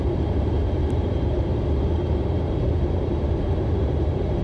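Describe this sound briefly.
Steady cockpit noise of an Embraer Phenom 300 on final approach with gear down and full flaps: rushing airflow and the hum of its twin turbofan engines, with a faint steady high whine over it.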